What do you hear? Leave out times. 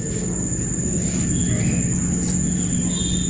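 Insects, most likely crickets, trilling in one unbroken high-pitched tone, over a steady low hum.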